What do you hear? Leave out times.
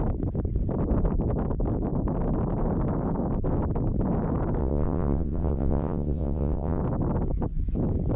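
Wind buffeting the microphone: a loud, steady low rumble with brief dips.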